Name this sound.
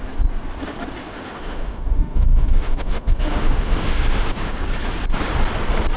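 street noise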